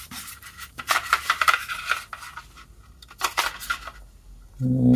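Plastic housings of high-voltage contactors handled and rubbed together in the hands, with scraping and small clicks, then a few sharper clicks. A short low 'hmm' hum near the end.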